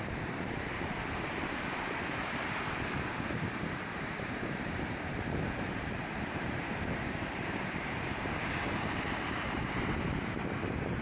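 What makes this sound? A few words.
ocean waves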